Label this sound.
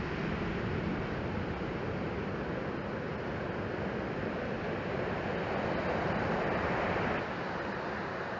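ocean surf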